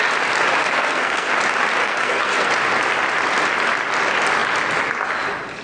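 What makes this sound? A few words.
applause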